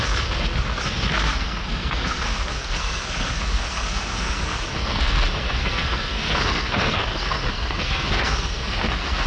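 Wind buffeting a helmet-mounted microphone at cycling speed: a steady low rumble with irregular louder gusts.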